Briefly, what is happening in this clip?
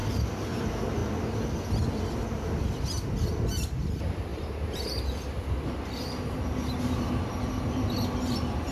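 Adelaide Metro A-City 4000 class electric multiple unit crossing a girder bridge.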